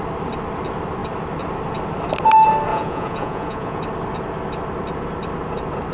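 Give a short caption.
Steady engine and road noise inside a truck cab while driving, with a faint, fast, regular ticking.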